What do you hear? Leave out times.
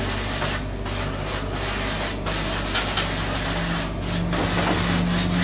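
Large paint brush scrubbing and blending oil paint on a stretched canvas, in short rubbing strokes, over a steady low hum.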